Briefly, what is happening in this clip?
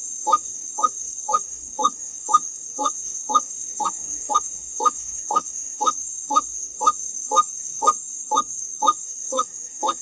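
White-breasted waterhen calls.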